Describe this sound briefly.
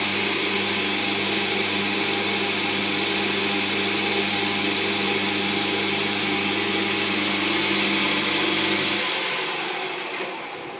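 1945 Hercus 9-inch model C lathe running under power, its belt drive turning the spindle and chuck at steady speed with a steady motor hum and a whir from the belt and freshly oiled spindle bearings.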